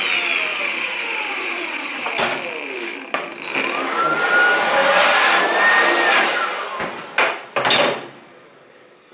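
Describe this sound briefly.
Angle grinder with a thin cutting disc cutting into the corner of an aluminum composite panel, running loud and steady under load with its whine wavering as the disc bites.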